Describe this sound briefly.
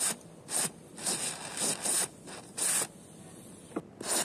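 Rusted metal parts handled, with short irregular scrapes and rubs.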